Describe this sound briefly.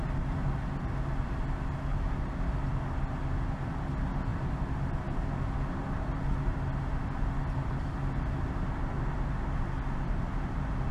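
BMW M240i's 3.0-litre B58 inline-six and road noise while cruising at a steady speed, the engine note holding one pitch.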